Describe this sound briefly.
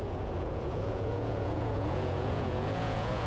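Dirt late model V8 race engine running hard.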